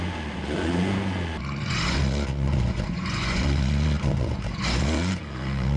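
A vintage car's engine revved several times by blips of the accelerator pedal, its pitch rising and falling with each blip, heard through the exhaust.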